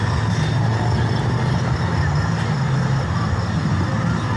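Steady low hum and rumble of distant engines.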